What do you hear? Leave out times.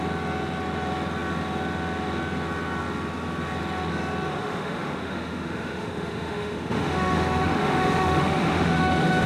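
Kubota LX3310 compact tractor's three-cylinder diesel engine running steadily under load as it pulls a disc harrow through the soil.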